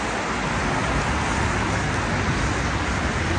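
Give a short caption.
Steady city road traffic: a continuous low rumble of cars, swelling and easing slowly as vehicles pass.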